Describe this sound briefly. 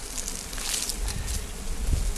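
Stones being shifted and set by hand into a firepit ring: scattered knocks of rock on rock, with a few short scrapes.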